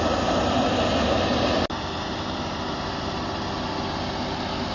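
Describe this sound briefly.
John Deere tractor's diesel engine working steadily as it pulls a power harrow and seed drill combination through ploughed soil, a continuous mechanical noise.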